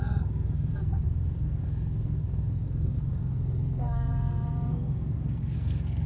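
Engine and road rumble of a small passenger vehicle, heard from inside the cabin. A short high whine rises above it at the start and again about three and a half seconds in.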